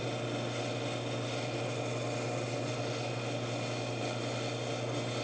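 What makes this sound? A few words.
wood lathe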